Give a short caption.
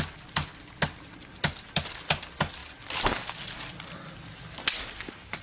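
A Gerber survival knife chopping repeatedly into a thin green branch to cut it off for a fishing rod.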